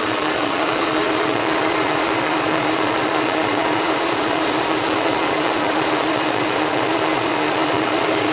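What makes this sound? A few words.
thickness planer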